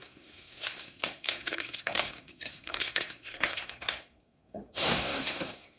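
Empty giant African land snail shells crunching and cracking as gloved hands break them up into a blender's plastic mill cup: irregular bursts of crackling, a brief pause a little past the middle, then a louder burst of crunching.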